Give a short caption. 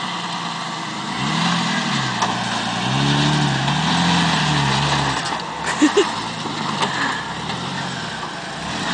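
Lifted Jeep Cherokee XJ's engine revving up and down in short pulls as it crawls over boulders.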